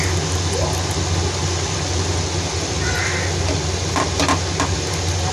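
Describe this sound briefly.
Spatula stirring thick curry gravy in a non-stick pan.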